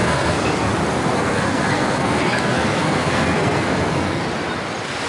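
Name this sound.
ocean waves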